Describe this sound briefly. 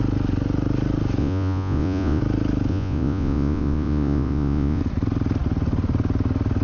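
Dirt bike engine running steadily at an even, low throttle on a trail ride, heard from the bike being ridden. A few faint knocks come through now and then.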